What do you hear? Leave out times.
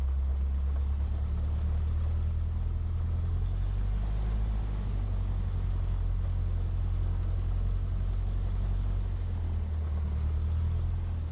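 A Cessna 152's four-cylinder Lycoming O-235 engine and propeller droning steadily, heard from inside the cockpit.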